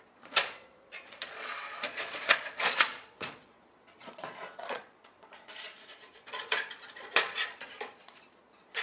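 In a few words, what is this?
metal stove parts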